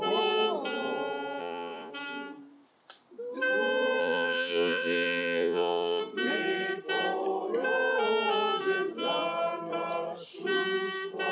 Avenue de la Libération, Peynier, France - commémoration aux volontaires Ukrainiens en 40
Exilés politiques ou réfugiés économiques, quelques milliers de volontaires Ukrainiens s'engagent dans la légion étrangère et se retrouvent à Peynier près de Marseille en 1940.
La municipalité de Peynier, la légion étrangère, l'association des descendants des volontaires Ukrainiens de la légion étrangère se retrouvent chaque année le 2 novembre pour en rappeler le souvenir.
Political exiles or economic refugees, a few thousand Ukrainian volunteers join the foreign legion and meet at Peynier near Marseille in 1940.
The municipality of Peynier, the foreign legion, the association of the descendants of Ukrainian volunteers of the foreign legion meet every year on November 2 to remember the memory.
2 November 2018, 09:30